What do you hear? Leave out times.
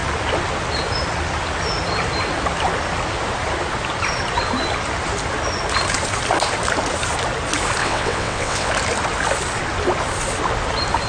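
Shallow river running over stones with a steady babble, and birds giving short high chirps now and then.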